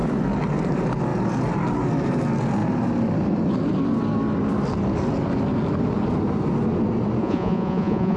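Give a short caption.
A field of race cars passing at the race start, many engines overlapping, their notes rising and falling as they rev and change gear.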